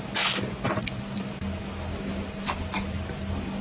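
Eating utensils and plastic food packaging being handled: a short rustling burst about half a second in, another near one second, then a few light clicks, the fork tapping the plastic cake tray. A faint steady hum runs underneath.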